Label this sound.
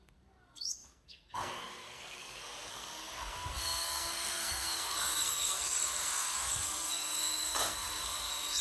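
sunbird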